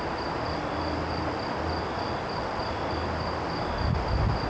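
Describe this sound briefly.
Crickets chirping steadily in a fast, even high-pitched trill.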